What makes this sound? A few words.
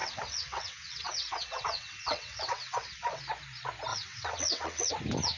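chicken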